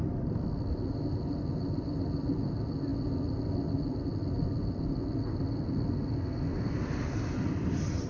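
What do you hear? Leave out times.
Wind and road noise on a riding cyclist's camera microphone: a steady low rumble, with a few brief hissing swells.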